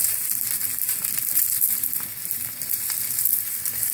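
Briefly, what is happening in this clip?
Pieces of fish sizzling in hot oil in an iron pan, being turned with a metal spatula.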